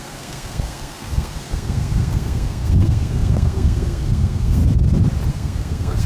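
Wind buffeting the microphone: an uneven low rumble that swells in gusts about halfway through and again near the end.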